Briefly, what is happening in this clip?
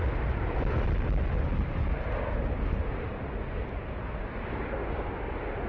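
Airbus A350's twin Rolls-Royce Trent XWB turbofans at takeoff power during the takeoff roll: a loud, steady jet roar with a deep rumble.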